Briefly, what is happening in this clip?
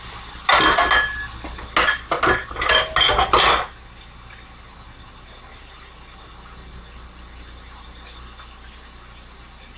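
Rinsing a dishcloth at a kitchen sink.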